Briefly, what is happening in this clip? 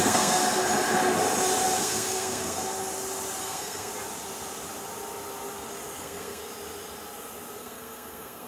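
NJ Transit electric push-pull train of Multilevel double-deck coaches rolling past and moving away.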